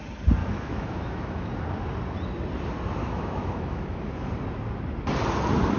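Outdoor street ambience: a steady low rumble of traffic with wind buffeting the microphone. A brief thump comes just under half a second in, and the sound changes suddenly and grows louder about five seconds in.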